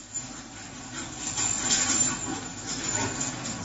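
A dog faintly whimpering and panting, loudest about two seconds in.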